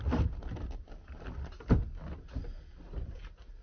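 Scraping and clicking of a car seat's metal frame and rails being handled, with one sharp metal knock about two seconds in.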